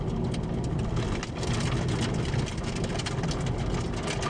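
Car tyres running over freshly laid loose fine stone chippings, with many small stones thrown up by the wheels ticking against the car's body over a steady rumble of road noise. The road has a new chip-seal surface whose binder has not yet set.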